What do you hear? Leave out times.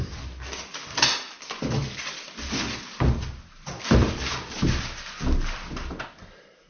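Masking tape being pulled off the roll in a series of short rasping tears.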